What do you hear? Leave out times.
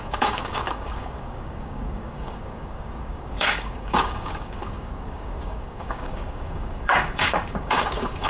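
A homemade short sword, ground from a steel weed slasher, striking plastic milk bottles in a cutting test.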